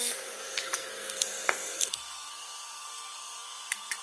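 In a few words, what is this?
TIG welder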